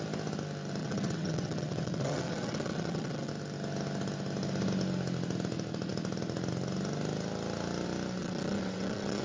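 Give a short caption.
Power sprayer's small petrol engine running while its carburetor adjusting screw is turned with a screwdriver.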